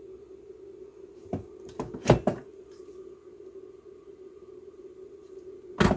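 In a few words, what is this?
battery pack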